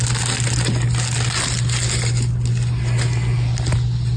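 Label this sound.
paper bedding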